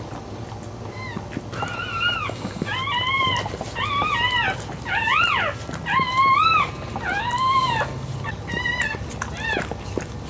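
Newborn Cairn terrier puppy crying: a run of about nine high squeals, each rising and falling and lasting about half a second, while the mother licks it free of its birth sac. Faint wet licking clicks sound underneath.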